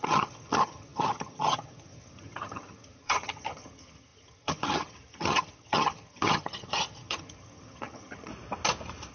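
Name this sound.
coconut scraping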